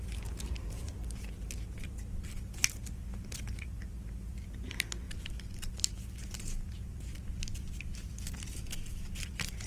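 Plastic foil sauce sachets crinkling in the hands and being snipped open with kitchen scissors: irregular crackly rustling with sharp clicks and snaps, a few louder snaps about two and a half, four and a half, five and a half and nine and a half seconds in.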